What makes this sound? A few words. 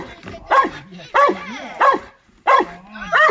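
dog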